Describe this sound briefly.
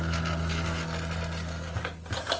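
Toy police car's small motor whirring steadily as it drives across the floor.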